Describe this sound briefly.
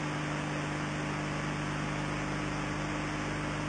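Steady electrical mains hum with a layer of hiss on the sound track of an old analog video recording.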